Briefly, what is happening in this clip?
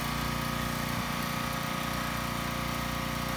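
Pressure washer running steadily while its foam cannon sprays a thick coat of soap foam, a constant machine hum under a hiss of spray.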